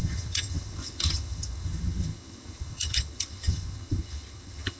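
Low, uneven rumble of wind on the microphone, with a handful of short, sharp clicks scattered through it, the loudest about three seconds in.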